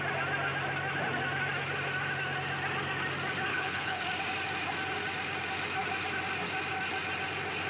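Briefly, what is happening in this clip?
Tractor engine running steadily under load, driving a trencher through a shaft as it digs soil.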